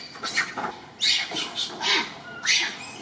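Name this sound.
monkey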